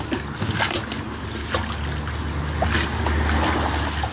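Water splashing and sloshing as a large mirror carp is brought into a landing net and thrashes at the surface, with a sharp splash about a second in.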